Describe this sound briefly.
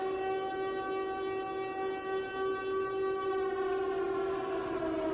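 Civil-defense air-raid siren wailing.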